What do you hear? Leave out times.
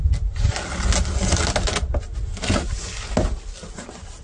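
Cardboard shipping box and packing being opened and handled.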